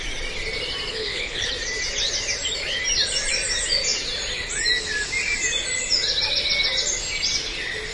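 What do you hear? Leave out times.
Birds chirping, with many short calls and repeated fast pulsing trills, over a faint steady hiss of outdoor ambience.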